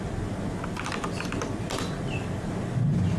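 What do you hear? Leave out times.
Typing on a MacBook Pro laptop keyboard.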